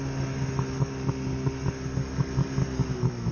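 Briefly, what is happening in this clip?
Snowmobile engine running on a downhill run.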